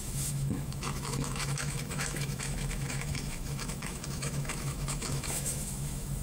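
Metal dip-pen nib scratching across watercolour paper in quick, irregular scribbling and hatching strokes, faint, stopping near the end.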